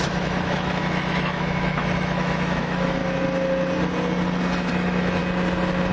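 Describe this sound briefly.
Drilling-rig machinery running steadily: a loud, continuous engine drone with a strong hum.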